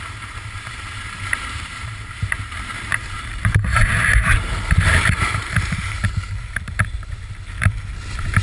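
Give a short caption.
Wind buffeting a GoPro camera on a ski pole during a snowboard descent, a low rumble over the hiss of the board sliding on snow.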